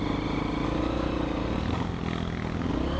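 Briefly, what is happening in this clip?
Yamaha Grizzly ATV engine running under changing throttle.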